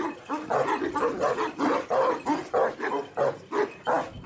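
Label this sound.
dog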